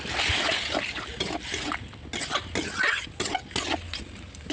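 Boiled chickpeas and their cooking water poured into a hot kadai of potato curry, splashing and hissing in the pan. A spoon then stirs the curry, knocking against the metal pan in a run of short sharp clicks.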